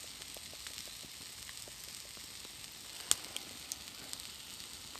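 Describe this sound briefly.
Wood campfire burning with a steady faint hiss and a few sharp crackling pops.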